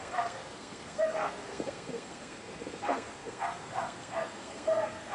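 A dog barking, short barks in a few irregular runs.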